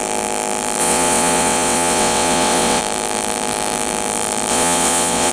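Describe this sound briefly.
AC TIG welding arc from an Everlast 200DV running on cast aluminum as a weld bead is laid, a steady, unbroken tone that holds throughout.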